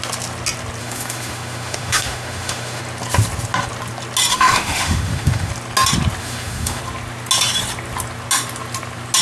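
A utensil stirring tofu and chicken feet in broth in a pot, with irregular clinks and scrapes against the pot over a steady cooking sizzle.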